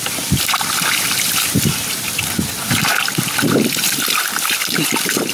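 Hands squelching and splashing in shallow muddy water while groping for fish, with scattered small splashes and clicks and a few low squelches.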